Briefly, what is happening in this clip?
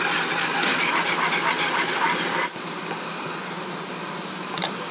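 A metal spoon stirring warm coconut milk in a pan, a soft scraping, swishing sound over a steady hiss.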